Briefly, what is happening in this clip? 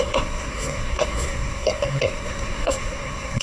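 Stylus tapping and clicking on the glass of an interactive whiteboard as a word is handwritten: a string of faint, irregular ticks.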